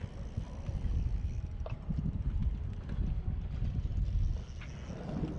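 Wind buffeting the microphone in gusts, with a couple of faint clicks.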